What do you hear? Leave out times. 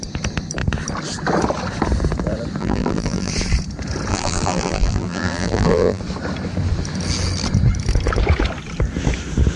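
Fighting and landing a barramundi from a plastic kayak: irregular knocks and scrapes against the hull and water splashing.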